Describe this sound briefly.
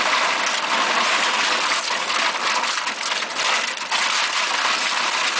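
Vogelsang XRipper twin-shaft grinder shredding meat: a loud, dense, steady crackling clatter of pieces being torn and crushed between the shafts.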